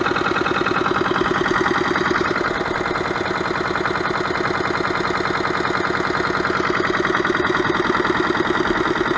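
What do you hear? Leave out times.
Agria 1900 walk-behind tractor engine running steadily with a rapid, even firing beat while it pulls a homemade cultivator.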